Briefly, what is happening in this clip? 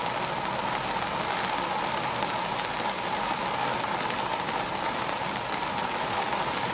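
Steady rain falling on a car's glass and roof, heard from inside the car, with fine drop ticks throughout.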